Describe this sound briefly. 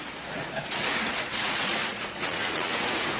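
Unpacking noise: plastic wrapping crinkling and rustling while cardboard and styrofoam packing blocks are pulled out and handled.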